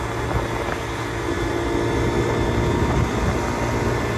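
Motor scooter engine running steadily while riding, a continuous drone with road noise.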